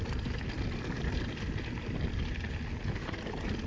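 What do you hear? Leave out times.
Electric mountain bike riding rocky dirt singletrack: tyres crunching over gravel and stones, with a steady run of small knocks and rattles from the bike over the bumps.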